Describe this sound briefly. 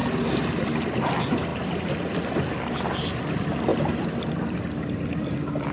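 Steady wind blowing on the microphone over open sea water, with waves splashing. A faint low hum comes and goes underneath.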